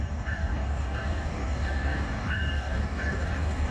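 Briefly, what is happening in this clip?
Norfolk Southern diesel freight train approaching and passing close by: the locomotive's engine and the rumble of wheels on rail grow steadily louder. After the locomotive passes, the container-laden freight cars roll by in a loud steady rumble.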